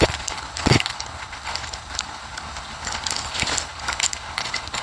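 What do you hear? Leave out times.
Falling snow landing on a stone and the forest floor: a faint, steady crackle of many tiny irregular ticks, with a few sharper clicks.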